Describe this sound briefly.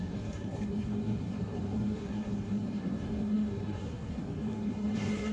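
Steady engine and road noise heard from inside a moving vehicle, with a strong low drone.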